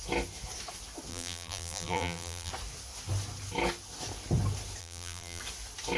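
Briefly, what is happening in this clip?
Large White sow grunting while nursing her litter.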